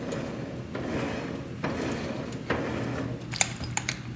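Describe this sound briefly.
Socket ratchet clicking and clinking on the spindle nut of a 1954 Clark forklift's drive wheel as the nut is run down tight on freshly greased wheel bearings.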